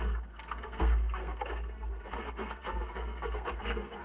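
Water slapping and splashing irregularly against the hull of a small Optimist sailing dinghy under sail, heard from inside the boat, with wind buffeting the microphone as a fluctuating low rumble.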